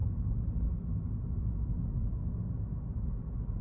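Steady low rumble of a car driving along the road, heard from inside the cabin.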